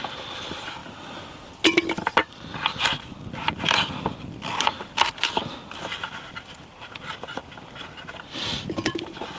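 Knife chopping a parsnip into chunks on a wooden chopping board: irregular sharp knocks of the blade through the root and onto the board, starting about one and a half seconds in, with a pause before a few more near the end.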